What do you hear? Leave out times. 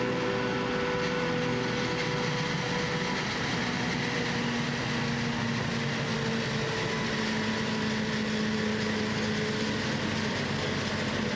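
Claas Jaguar 870 forage harvester running steadily while chopping maize, a constant machine drone with a humming tone, with tractor engines alongside.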